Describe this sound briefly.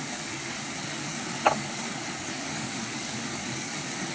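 Steady rushing of flowing river water.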